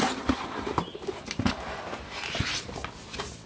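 Cardboard mailer box being opened by hand: scraping, rustling and scattered light knocks and clicks as the lid is pried up.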